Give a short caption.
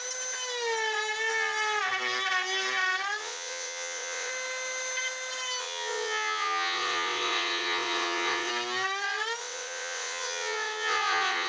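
Electric rotary carving tool cutting wood.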